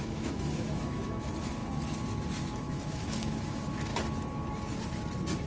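Supermarket background noise: a steady low rumble with faint steady tones above it, and two sharp clicks, one about four seconds in and one near the end.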